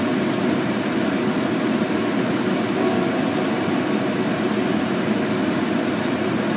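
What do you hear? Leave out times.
Airbrush spraying paint, a steady rushing noise.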